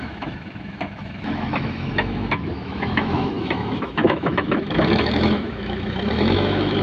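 Terex backhoe loader's diesel engine running while the backhoe works, with a string of sharp metallic clanks and knocks from the arm and bucket in the first half. About four and a half seconds in, the engine grows louder as the hydraulics take the load.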